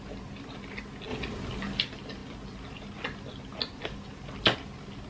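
Close-up mouth eating sounds: a handful of sharp, scattered smacks and clicks as sauce is sucked off the fingers, the loudest near the end, over a faint steady hum.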